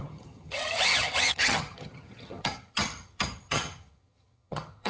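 Cordless drill-driver whirring briefly, its pitch rising and falling, as a screw goes into the bottom of a sliding door to set its roller. From halfway on comes a run of sharp taps, about three a second, broken once by a short silent gap.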